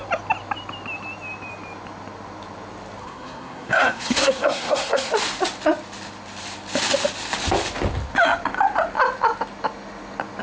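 High-pitched human laughter in bouts of short repeated syllables, starting again about three and a half seconds in and once more near the end, over the crinkling of a plastic bag that a cat is playing in.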